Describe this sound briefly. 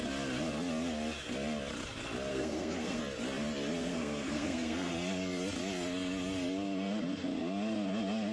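Dirt bike engine being ridden off-road, its pitch rising and falling constantly with the throttle and gear changes.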